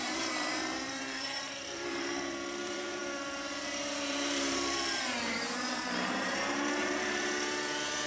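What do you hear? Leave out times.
Two-stroke nitro glow engine of an Aeolus 50 RC helicopter running in flight, its whine rising and falling in pitch repeatedly as the model manoeuvres.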